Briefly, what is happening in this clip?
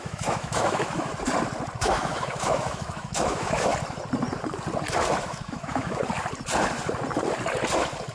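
Shallow paddy-field water splashing and sloshing over and over as people wade and fish in it.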